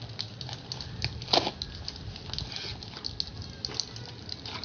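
Small cardboard box of brake pads being handled and opened by hand: irregular crackling and rustling of card and packaging, with one louder crackle about one and a half seconds in.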